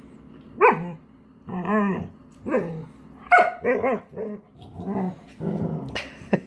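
Dog 'talking' back in protest at sticky tape: a string of short calls, about one a second, each bending up and down in pitch, some drawn out and wavering, with a sharp louder sound near the end.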